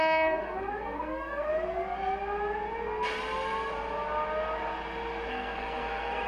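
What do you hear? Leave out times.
Accurascale Class 92 model locomotive's factory-fitted DCC sound, played through the model's speaker.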